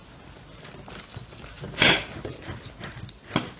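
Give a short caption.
Forks and spoons clinking and scraping on china plates as people eat.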